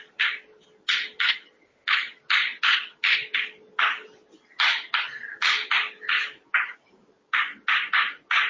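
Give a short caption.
Chalk writing on a blackboard.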